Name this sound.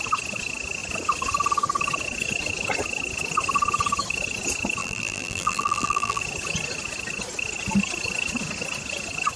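insects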